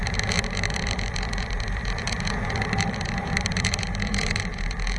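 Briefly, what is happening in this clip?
Steady, loud wind rush on the microphone of a camera riding on a road bicycle at race speed in a pack, heaviest at the bottom.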